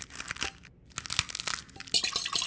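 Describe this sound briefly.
A hand squishing and kneading a minced fish mixture in a bowl with dense, irregular wet crunches.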